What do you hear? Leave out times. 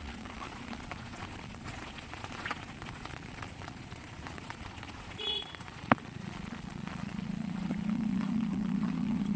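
Light rain pattering on an umbrella.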